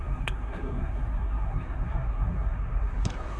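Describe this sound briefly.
Steady outdoor noise with a deep low rumble and indistinct voices of people talking.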